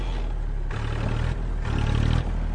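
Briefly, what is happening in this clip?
Tractor engine running and revving, its low throb rising and falling.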